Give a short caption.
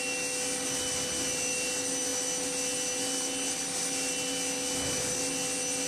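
Okuma MB-5000HII horizontal machining center spindle running with a small cutter milling a workpiece: a steady whine of several held tones over a hiss, with a higher tone that keeps breaking in and out.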